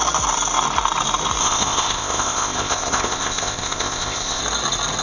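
Bosch Tassimo pod coffee machine running its pump as it brews an Americano into the mug: a steady mechanical noise that eases slightly as it goes.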